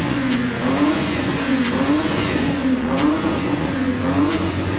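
A BMW E30's engine revving hard, its pitch rising and falling about once a second, over tyre noise as the car spins on the paving.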